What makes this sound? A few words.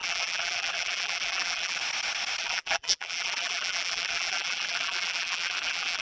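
radio static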